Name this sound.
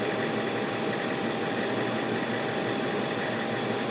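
truck engine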